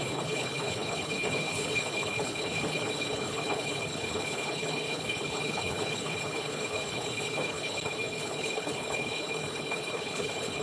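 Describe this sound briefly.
Metal lathe running with a turning tool skimming the braking face of a scored cast-iron car brake disc rotor: a steady machine hum with a constant high-pitched whine from the cut.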